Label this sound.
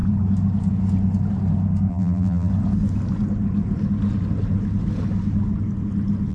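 engine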